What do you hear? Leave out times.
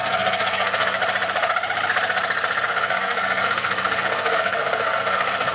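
Power saw with a thin vertical blade cutting through bamboo wood, a steady mechanical drone.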